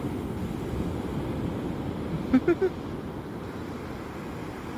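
Steady low rumble of surf and wind on the microphone. About two and a half seconds in, three short pitched notes stand out briefly.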